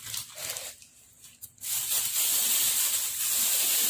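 A thin plastic bag crinkling and rustling as it is handled: a few short crackles in the first second, then steady, continuous rustling from about two seconds in.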